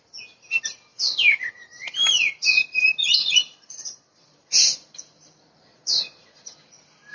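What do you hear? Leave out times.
Wild-caught Oriental magpie-robin singing: phrases of varied whistles and quick rising and falling notes, broken by short pauses.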